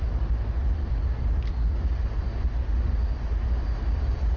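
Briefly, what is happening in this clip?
Wind buffeting the camera microphone.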